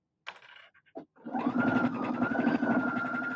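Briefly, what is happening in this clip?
Electric domestic sewing machine stitching a seam in bursts.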